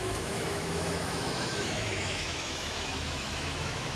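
A passing vehicle, its noise swelling about halfway through and easing off again, over a steady low rumble of traffic.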